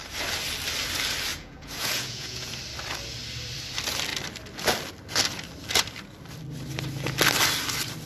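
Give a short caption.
Sheets of paper and a plastic bag rustling and crackling as loose handwritten pages are handled and stuffed into the bag.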